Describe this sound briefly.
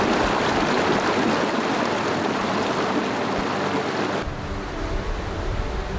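A small mountain creek rushing and splashing over rocks, heard up close and loud.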